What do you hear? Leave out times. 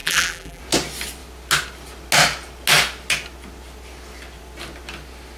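Plastic channel covers being pressed and snapped into the slots of aluminium V-slot extrusion: a string of sharp, irregular clicks.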